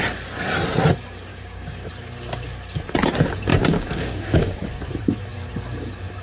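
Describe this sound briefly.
A cardboard shipping box being opened and unpacked by hand: irregular scrapes and rustles of cardboard and packing, with scattered knocks and clicks.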